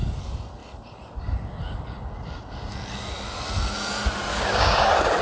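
Brushed 1/10 RC stadium truck driving on asphalt on a 2S LiPo, the motor's whine and the tyre noise faint at first and growing louder over the last second or two as it comes near. A low, uneven rumble runs under it throughout.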